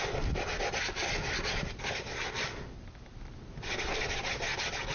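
Flat paintbrush scrubbing acrylic paint around on a plastic palette, mixing raw umber into white: rapid scratchy strokes, stopping for about a second midway and then going on.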